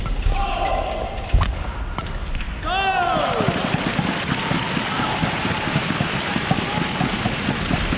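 Badminton rally in a packed arena: a sharp racket hit on the shuttle a little after a second in. About a second later the point ends and a loud falling shout rises out of the crowd, which then goes on cheering and clapping steadily.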